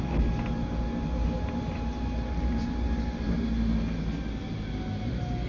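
Electric rack-railway car running downhill with a steady low rumble and a thin whine that slowly falls in pitch as it slows for a stop. A few faint clicks are heard over the track.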